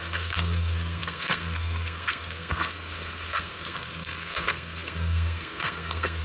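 Fir boughs rustling and their twigs cracking as they are pushed and shaken into the wall of a bough shelter: about six sharp snaps a second or so apart over a low rumble that comes and goes.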